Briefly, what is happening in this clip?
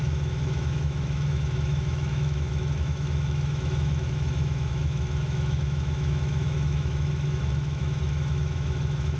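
Aerocruiser float plane's engine and propeller droning steadily in flight, heard from inside the cabin, with an even, unchanging pitch.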